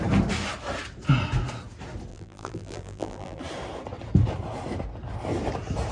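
Pasted wallpaper mural paper rustling and crinkling as it is lifted and worked by hand against a ceiling, with a few soft knocks along the way.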